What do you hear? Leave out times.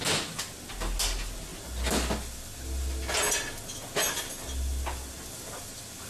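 Kitchen handling sounds: a series of separate sharp clicks and knocks of utensils and dishes on the counter and stove.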